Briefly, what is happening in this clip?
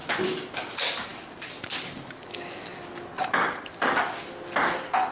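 Table tennis ball struck back and forth with paddles and bouncing on a wooden dining table.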